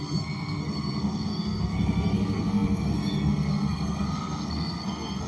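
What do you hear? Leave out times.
An ENC Axess BRT city bus's Cummins Westport L9N natural-gas engine running with a steady drone, heard inside the passenger cabin along with general ride noise.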